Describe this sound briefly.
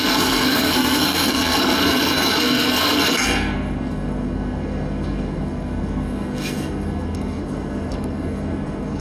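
Arc welding with a gas-shielded wire-feed torch.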